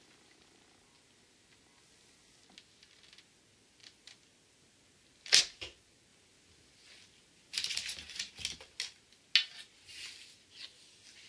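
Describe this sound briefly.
A bow shot.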